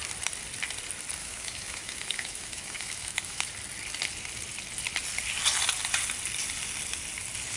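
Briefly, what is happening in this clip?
Bacon sizzling in a frying pan on a small camp stove.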